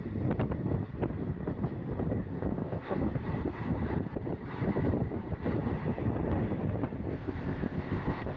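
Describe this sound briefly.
Passenger train running at speed, its wheels rolling on the rails, with wind buffeting the microphone held out of the coach.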